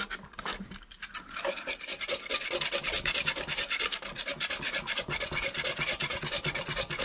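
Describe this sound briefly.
A paintbrush scrubbing paint stripper onto the steel shell of a WW2 M42 helmet: quick rasping back-and-forth strokes in three bouts.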